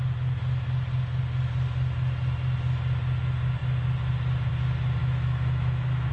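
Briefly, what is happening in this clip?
Large articulated farm tractor's diesel engine running steadily at work.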